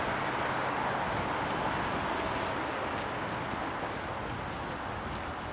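Street traffic noise: a car passes close by at the start and its tyre and engine noise slowly fades, over the steady noise of traffic on a city boulevard.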